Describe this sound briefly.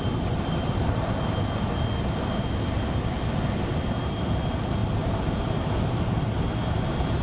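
Electric Special Rapid Service train running, heard from inside a car: a steady rumble of wheels on rail with a thin high whine that slowly rises in pitch, slightly louder as the train gathers speed.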